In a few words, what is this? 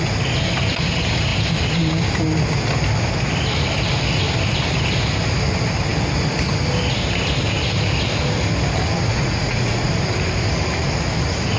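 insects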